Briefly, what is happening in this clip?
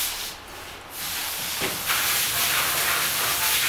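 Spray wand on a hose hissing in bursts as it sprays wooden boards: one burst, a short break.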